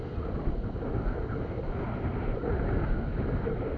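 Wind buffeting the microphone over ocean surf breaking on the beach: a steady rushing noise with a heavy low rumble.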